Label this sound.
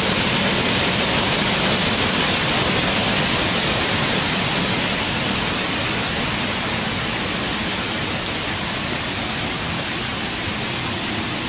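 wind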